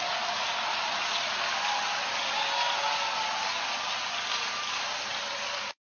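A large church congregation cheering loudly and steadily, with a few voices rising through the crowd noise; it cuts off suddenly near the end.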